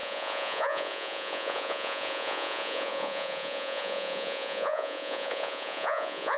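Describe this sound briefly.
A vacuum cleaner running with a steady hum.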